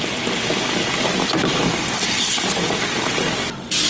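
Cold tap water running in a steady hissing stream into a pot of hot, starchy noodle water in a stainless steel sink, with a couple of light clicks about one and a half seconds in. Near the end the sound drops out briefly, then the pot is tipped and the water pours out into a plastic colander.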